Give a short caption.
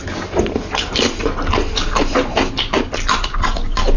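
Close-up eating sounds: wet chewing and lip-smacking on a mouthful of bhuna khichuri eaten by hand, with fingers scraping rice together on the plate.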